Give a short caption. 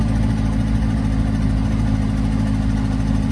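2006 Aston Martin Vantage's 4.3-litre naturally aspirated V8 idling steadily through its stock exhaust system, holding an even note with no revs.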